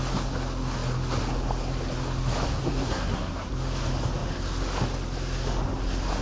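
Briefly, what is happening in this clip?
Orkney Fastliner motorboat under way: a steady engine drone under the rush and splash of bow water along the hull, with wind buffeting the microphone in frequent short gusts.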